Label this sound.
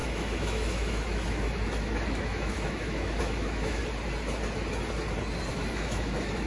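train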